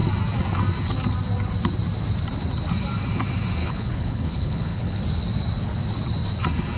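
A steady, high-pitched insect chorus holding one unbroken tone over a low background rumble. A couple of faint clicks come about two seconds in and again near the end.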